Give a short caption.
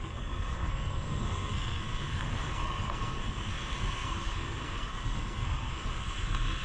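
Ride noise from a motorcycle on a wet road in the rain: steady wind and tyre noise with the engine underneath.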